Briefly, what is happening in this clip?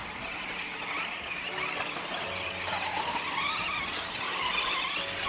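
Electric 1/10-scale off-road RC buggies racing on a dirt track: the high whine of their motors and drivetrains rising and falling as they accelerate and brake through the corners.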